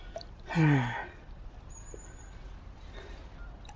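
A man's breathy sigh, falling in pitch, about a second in. Otherwise only faint ticks.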